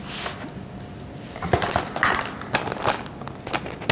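Paper cards and a plastic bag of drinking straws being handled on a table: scattered light rustles and clicks, one sharper click about two seconds in, then close crinkling of the plastic bag near the end.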